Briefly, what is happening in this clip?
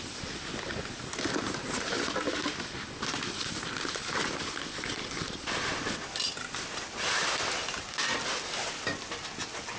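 Cookware and utensils being handled at a camp stove: pots and cutlery clinking and knocking in scattered sharp clicks.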